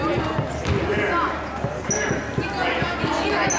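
Basketball bouncing on a hardwood gym floor in an echoing gym, with spectators' voices throughout. Short high shoe squeaks come about one and a half seconds in and again near the end.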